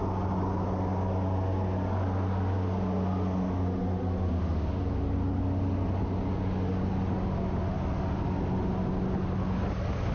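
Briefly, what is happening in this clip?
Propeller aircraft engines droning steadily inside the cabin of a skydiving jump plane, a deep hum over a noisy rush of air.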